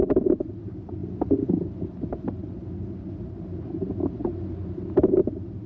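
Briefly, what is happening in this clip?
Bowel sounds heard through a stethoscope's diaphragm on the right lower abdomen: irregular gurgles and clicks, some in quick clusters, over a steady low hum.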